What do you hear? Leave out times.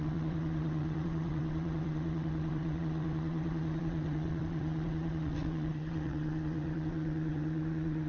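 Fire apparatus diesel engine running at a steady idle: a constant low drone in two pitches.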